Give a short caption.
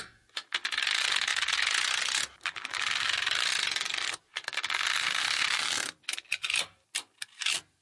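Small magnetic balls clicking and snapping against each other as they are laid and pressed into rows.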